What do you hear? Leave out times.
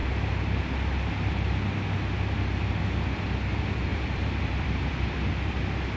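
Steady rushing of water from a small waterfall, with a low rumble underneath.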